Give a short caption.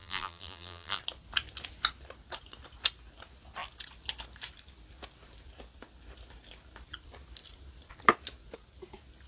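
A person eating rose tteokbokki and noodles.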